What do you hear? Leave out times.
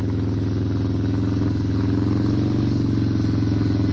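Harley-Davidson V-twin running through a Vance & Hines Upsweep exhaust, held at high revs in a burnout with the rear tyre spinning.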